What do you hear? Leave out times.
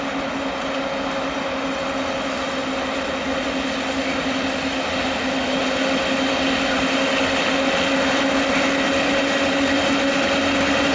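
EU07 electric locomotive hauling a freight train of wagons loaded with steel coils, approaching and passing.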